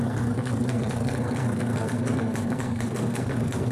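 Carbureted, 350 cc single-cylinder four-stroke engine of a Yamaha Jupiter MX drag bike idling steadily at the start line.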